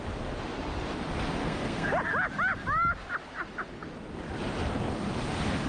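Ocean surf breaking and washing up around the feet, a steady rush that swells and ebbs, with wind on the microphone. About two seconds in, a person gives a few short high-pitched cries, and another brief cry comes near the end.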